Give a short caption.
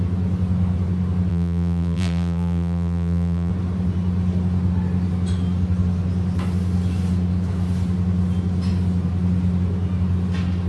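A steady low hum throughout.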